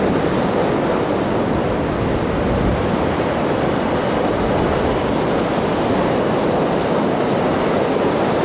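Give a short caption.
Rough, choppy inlet water rushing and breaking in a steady wash, with wind on the microphone.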